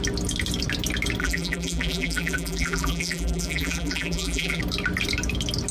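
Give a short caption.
Water trickling and dripping in a turtle aquarium: a dense, irregular patter of small drips and splashes.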